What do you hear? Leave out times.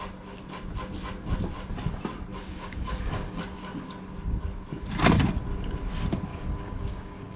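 Metal spoons scraping and tapping on plates of rice and a soup bowl.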